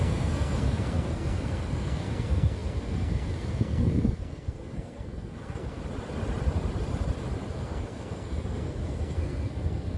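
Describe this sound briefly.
Rough sea: waves breaking and surf washing in against shoreline boulders, with wind buffeting the microphone.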